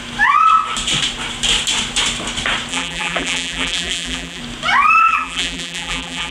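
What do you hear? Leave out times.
A pit bull moving around a plastic laundry basket on a tile floor.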